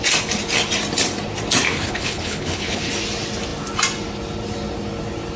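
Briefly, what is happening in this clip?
Knife cutting up a raw chicken by hand.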